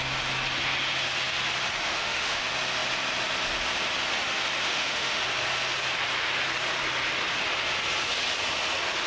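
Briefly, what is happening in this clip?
Case Quadtrac 620 tracked tractor working under load: a steady engine drone with the dense clatter of its track undercarriage and the towed cultivator.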